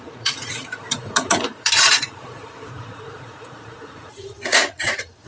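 Metal spoon clinking and scraping against the inside of a pressure cooker pot while stirring dal khichdi: a few sharp clinks about half a second in, a short scrape around one and a half seconds in, and two more clinks near the end.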